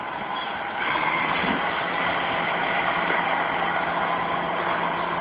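Caterpillar D8N bulldozer's diesel engine running steadily at a distance, a muffled drone with a low hum that gets louder about half a second in.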